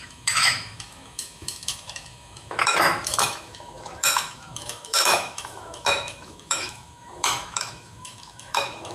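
Spoon and dishes clinking and tapping against a glass mixing bowl while beaten yogurt is added to raw chicken. The clinks are scattered, one or two a second.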